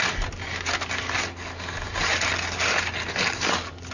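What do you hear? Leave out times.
Parchment paper and aluminium foil crinkling in irregular bursts as they are pulled back by hand from around a seitan loaf, over a faint steady low hum.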